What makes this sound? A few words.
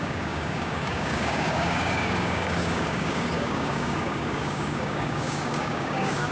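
vehicle engine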